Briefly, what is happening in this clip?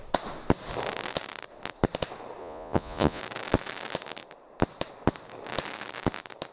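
Diamond Saturn 25-shot firework battery firing: many sharp bangs in quick, irregular succession as shells launch and burst overhead.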